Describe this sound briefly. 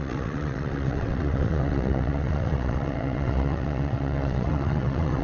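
Snowmobile engine running steadily at travelling speed while riding over snow and ice, a loud even drone under dense track noise.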